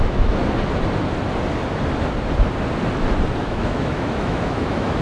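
Surf breaking and washing in steadily, with wind buffeting the microphone in a few short low thumps.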